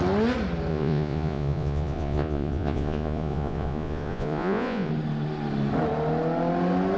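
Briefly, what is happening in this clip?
Kawasaki Z900's inline-four engine running and revving as it is ridden: several quick blips of the throttle early on.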